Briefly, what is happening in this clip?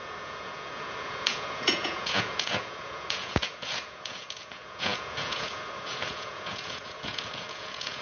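Stick-welding arc crackling and sputtering from a 4 mm electrode on a small 450-watt Multipro inverter welder, with many sharp irregular clicks. The machine is too weak for a rod this thick: the arc is not big enough and, only if forced, burns without fusing properly.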